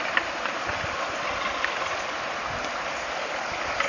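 Shallow river water rushing steadily over stones, with two light clicks about a second and a half apart.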